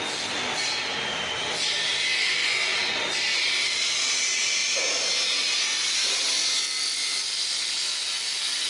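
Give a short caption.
Angle grinder cutting steel.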